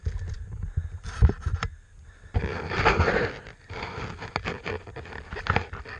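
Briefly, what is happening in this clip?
KTM 450 XC-F single-cylinder four-stroke dirt bike engine revved in short, irregular bursts with scraping, as the bike is wrestled up a rock ledge.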